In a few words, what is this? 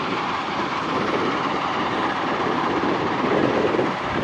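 wheel loader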